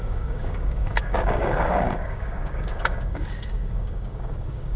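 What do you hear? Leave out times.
Interior sound of a 1969 Opel Rekord C 1900 on the move: its 1.9-litre four-cylinder engine and the road noise give a steady low rumble.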